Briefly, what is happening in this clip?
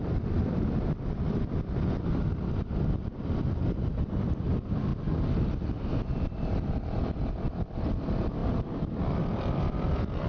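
Wind rushing over the microphone at highway speed, over the steady drone of a Kawasaki Ninja 300's parallel-twin engine.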